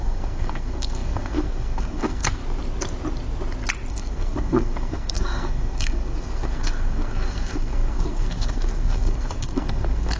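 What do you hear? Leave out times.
Close-miked chewing and biting into sweet potato and cassava balls, with many small sharp mouth clicks scattered throughout.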